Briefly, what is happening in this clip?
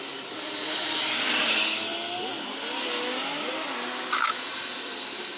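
Metal hand tools and bolts clinking while a thermostat housing is bolted back onto a diesel engine.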